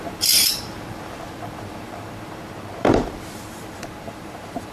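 Handling of a touchscreen phone while a photo is taken: a brief soft hiss about half a second in, then one sharp click about three seconds in, over quiet room tone.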